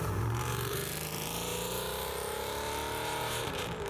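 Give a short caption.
Supercar engines accelerating away one after another.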